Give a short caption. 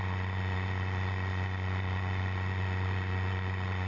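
Paramotor engine and propeller running steadily in flight, a loud continuous drone.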